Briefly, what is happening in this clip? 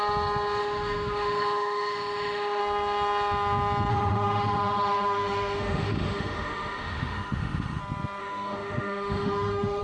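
Radio-controlled model airplane's motor and propeller droning steadily in flight, its pitch drifting slowly up and down as it circles overhead. Several gusts of wind rumble on the microphone.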